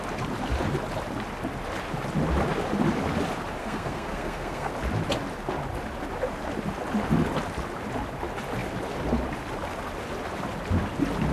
Summer in Kimolos at a very famous beach with rocks. The recording is the stereo version of a DMS recording.